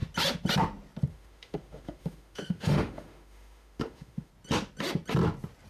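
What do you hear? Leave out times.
Cordless drill driving screws into wooden battens, run in short bursts of the trigger, with several groups of bursts and pauses between screws.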